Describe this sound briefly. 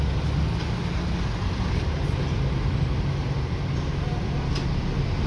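Steady road traffic: the engines of cars, buses and motorcycles running on the road below, with a steady low engine hum underneath.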